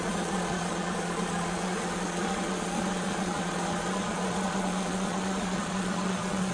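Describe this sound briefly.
Subaru Baja's flat-four engine idling with the A/C compressor and electric cooling fans running during an R134a recharge, a steady loud hum with no change.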